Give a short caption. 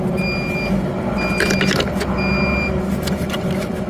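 Clicks and knocks of a wiring connector being handled and fitted at a Jeep's engine computer.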